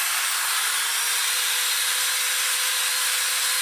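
Power drill spinning an abrasive Dingleberry ball hone inside a valve guide of an aluminium cylinder head: a steady, even whir with a faint constant tone and no change in speed. The hone is smoothing and crosshatching the guide bore.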